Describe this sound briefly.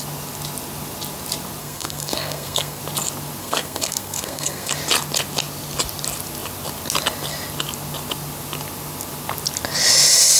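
Close-miked chewing and crunching of seafood dressed in fish sauce.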